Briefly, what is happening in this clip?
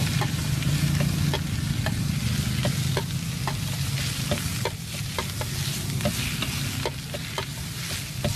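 Stir-fry sizzling in a large wok of hot oil, with a metal spatula clacking and scraping against the pan many times.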